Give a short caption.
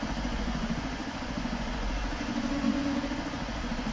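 Stepper motors of a Sphere-O-Bot egg plotter humming and whining as they turn the egg and swing the pen arm while drawing.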